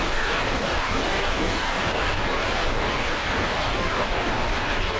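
Waves breaking on a beach with wind noise on the microphone: a steady rushing hiss over a fluttering low rumble.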